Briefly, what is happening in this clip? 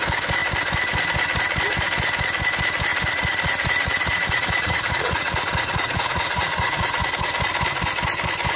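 1945 Wolseley WD2 single-cylinder petrol stationary engine running steadily with an even, regular exhaust beat while it drives a Lister domestic water pump by belt.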